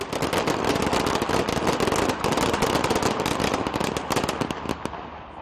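Ceremonial rifle salute fired by massed ranks of soldiers: a loud, rapid ripple of many shots running together into a dense crackle for about five seconds, thinning out and stopping shortly before the end.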